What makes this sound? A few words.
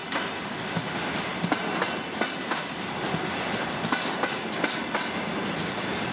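freight train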